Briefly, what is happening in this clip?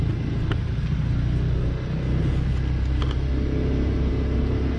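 Motorcycle engine running steadily while riding, heard from on the bike.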